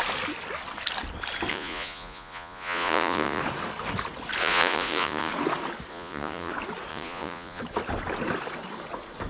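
Double-bladed kayak paddle strokes: the blades dip and pull through river water in splashy swells every second or two, with water running off the paddle and a few low thumps.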